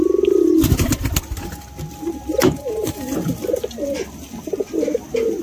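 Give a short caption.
Domestic pigeons cooing over and over in low, swooping calls, with a few sharp knocks.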